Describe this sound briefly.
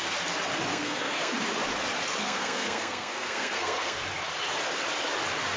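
Water splashing and rushing in a mine adit, a continuous noise that swells and eases slightly.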